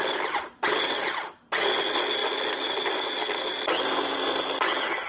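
Small electric food processor pulsed twice briefly, then run steadily for about four seconds, its motor whining as the blade chops lemongrass, garlic and shallots into a wet marinade. It stops near the end, followed by a couple of light clicks.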